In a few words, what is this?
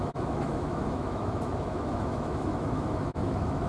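train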